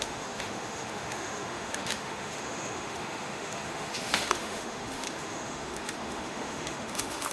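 Steady outdoor background hiss with a faint, thin high insect drone, and a few small clicks and taps scattered through it, the loudest pair about four seconds in.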